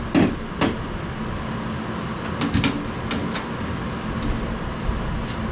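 Three sharp knocks about half a second apart in the first second, then a few faint taps and clicks, as a picture frame is hung on a wall.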